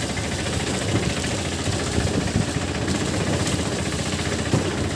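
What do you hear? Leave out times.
Motorcycle engine running steadily while riding over a rough, muddy dirt road, with frequent knocks and rattles from the bumpy surface.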